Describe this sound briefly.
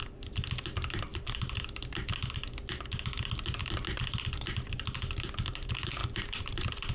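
Typing on a 512 custom mechanical keyboard fitted with NK Cream linear switches lubed with 205g0, tuned Durock stabilizers, a brass plate and GMK Olivia Dark keycaps. A few separate keystrokes come first.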